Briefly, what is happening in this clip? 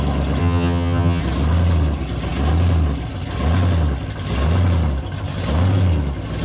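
Supercharged V8 of a red late-1960s Dodge Coronet idling with a heavy, rhythmic lope.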